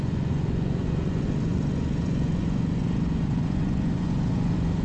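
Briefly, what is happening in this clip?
Honda CA77 305 Dream's twin-cylinder four-stroke engine running under way, its note holding fairly steady, with a rush of wind and road noise.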